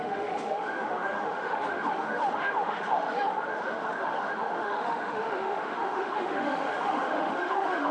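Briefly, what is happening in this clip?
An emergency vehicle's siren in a fast yelp, its pitch sweeping up and down rapidly between a low and a high note, over and over.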